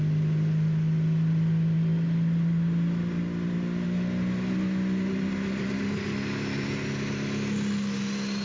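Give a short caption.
Limited pro stock pulling tractor's diesel engine running hard.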